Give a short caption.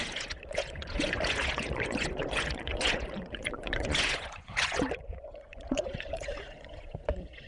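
Water rushing and splashing around a camera carried down a waterfall and under the water.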